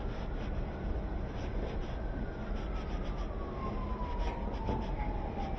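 A shop towel rubbing and wiping over a small metal washer part. Behind it, a siren-like wailing tone slides slowly down in pitch and sweeps back up near the end.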